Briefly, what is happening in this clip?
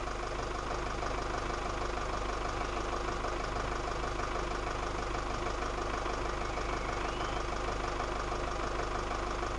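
Ford Transit 2.5-litre diesel engine idling steadily, heard from inside the cab.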